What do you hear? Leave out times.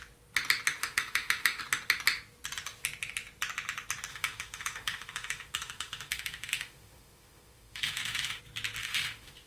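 Typing on a Bakeneko60 custom mechanical keyboard with lubed Cherry MX Hyperglide Black linear switches, an aluminum plate and GMK keycaps: a fast, dense run of clacks.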